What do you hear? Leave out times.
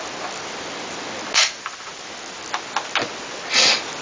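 Hands working a small red scale model of a 1967 Chevelle SS: scattered sharp clicks, snaps and taps of small plastic and metal parts, with short stretches of rustling.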